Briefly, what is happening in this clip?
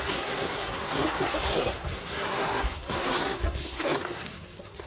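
Water trickling and splashing as African elephants drink at the water's edge, drawing water up their trunks and letting it dribble and pour back, with irregular splashes.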